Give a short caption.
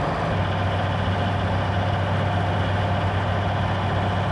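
Engines of heavy construction machinery running steadily in a continuous mechanical drone.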